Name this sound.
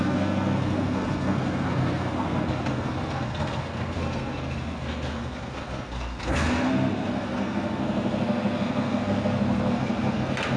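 truck engine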